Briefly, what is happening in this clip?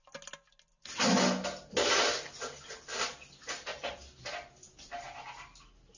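Several bursts of rushing, hissing noise.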